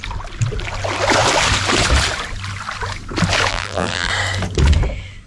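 Close-by water splashing and handling noise on a small fishing boat, with one sharp knock about four and a half seconds in.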